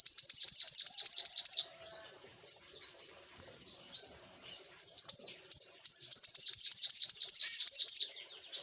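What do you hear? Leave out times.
Olive-backed sunbird singing.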